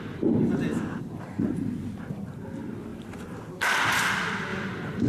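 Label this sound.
baseball bat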